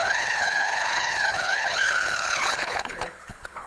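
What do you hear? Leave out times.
Scalextric slot car's small electric motor whining, heard from a camera riding on the car, its pitch wavering up and down with the throttle.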